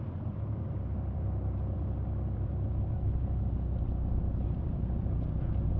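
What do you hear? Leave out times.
Car engines pulling away and driving past, their notes rising as they accelerate in gear several times.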